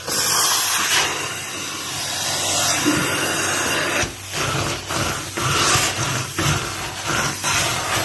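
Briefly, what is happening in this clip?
Carpet extraction machine running as its hand tool sprays and sucks water from carpeted stairs: a steady suction-and-spray hiss.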